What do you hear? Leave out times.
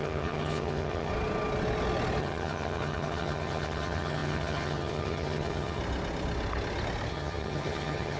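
Airbus A320neo's CFM LEAP-1A turbofans running at taxi power, a steady whine over a low rush.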